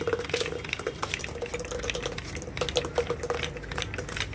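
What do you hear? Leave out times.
Wooden kite-string spool (lattai) spinning as thread is wound on, making a rapid, irregular clicking and rattling with a faint steady hum under it.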